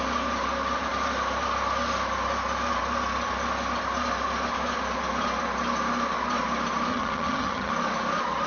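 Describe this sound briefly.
1998 Honda Gold Wing SE's 1520 cc flat-six engine being started.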